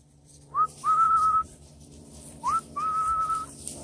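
A person whistling two calls, each a quick upward slide into a held, slightly wavering note lasting about half a second.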